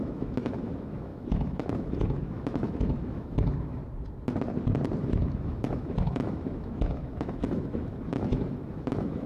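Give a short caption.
Aerial fireworks display.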